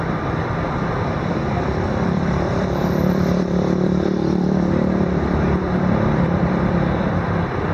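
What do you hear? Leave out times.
Steady city traffic noise from cars passing along the street, with low engine hum swelling a few times.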